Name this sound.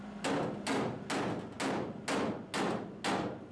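MIG welder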